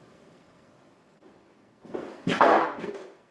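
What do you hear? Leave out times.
Small steel motorcycle exhaust clamps, bolts and clip nuts being handled and taken apart on a metal workbench.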